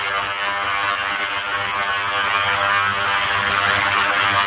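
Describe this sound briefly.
Ultrasonic cleaning bath running, a loud steady buzz with a high hiss, as it sonicates a flask of carbon nanotubes dispersed in acetone.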